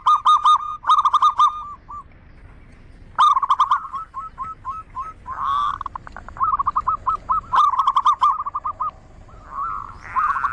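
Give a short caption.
Zebra doves (perkutut) cooing, a male and a female, in repeated bouts of rapid staccato trilled notes.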